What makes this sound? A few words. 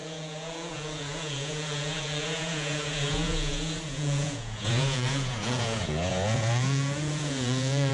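dirt bike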